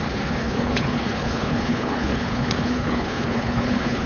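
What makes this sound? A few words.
timing chain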